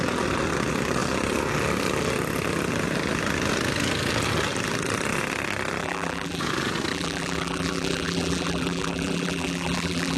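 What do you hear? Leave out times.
Several racing lawn mower engines running hard around a dirt track. The sound swells and fades with pitch glides as the mowers pass.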